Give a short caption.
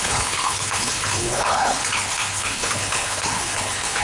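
Oil sizzling in a nonstick kadai as ginger-garlic paste and masala fry.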